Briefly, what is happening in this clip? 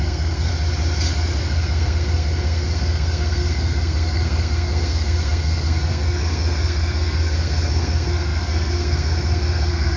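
Amtrak GE Genesis diesel-electric locomotive idling while standing still: a steady, unchanging low drone with a constant hum.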